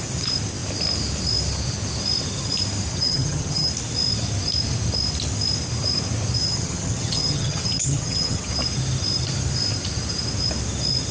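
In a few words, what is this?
cricket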